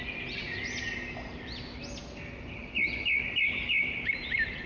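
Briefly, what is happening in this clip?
Small birds chirping and twittering in repeated bursts of quick high notes, with a faint steady low hum underneath.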